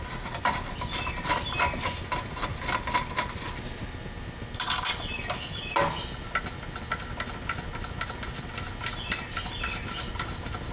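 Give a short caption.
Socket ratchet wrench clicking as it drives in the blower housing bolts.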